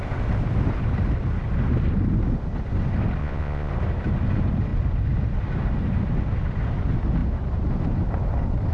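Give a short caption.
Wind buffeting a skier's camera microphone during a downhill run, a steady low rumble, with the skis sliding over groomed snow beneath it.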